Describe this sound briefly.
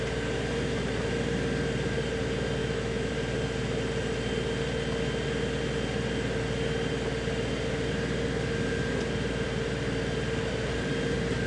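LS XR3135 compact tractor's diesel engine running steadily while its backhoe digs and scrapes topsoil, with a constant pitched hum over the engine note.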